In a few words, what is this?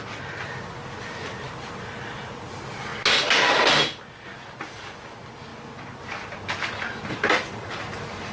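angle grinder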